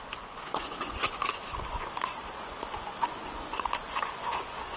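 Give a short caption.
Scattered light clicks and knocks of a hard plastic folding cup being handled, lifted off a metal cook pot and its fold-out handle worked.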